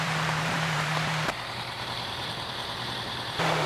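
Parked fire engine idling with a steady low hum. About one and a half seconds in there is a sharp click and the hum drops out for about two seconds, then returns.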